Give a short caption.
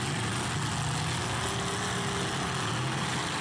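Engines of several full-size demolition derby cars running and revving together, a loud, continuous racket whose pitch keeps rising and falling as the drivers push and ram.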